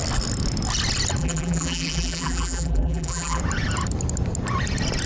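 Fishing reel ticking irregularly as an angler fights a hooked fish, over a steady hiss of wind and water.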